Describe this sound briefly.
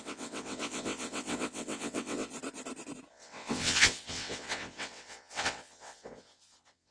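Pencil shading on paper.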